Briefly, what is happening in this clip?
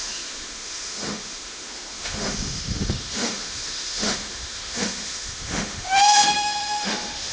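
Steam locomotive pulling a train away, with a hiss of steam.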